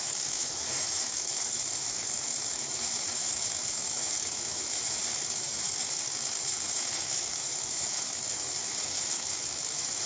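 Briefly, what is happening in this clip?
MAG (gas metal arc) welding arc crackling and sizzling steadily without a break, with spatter, as a vertical-up fillet weld is laid.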